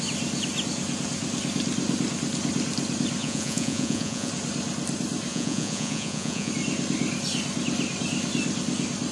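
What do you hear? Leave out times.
A steady low drone of a motor running, with faint short high peeps of ducklings now and then.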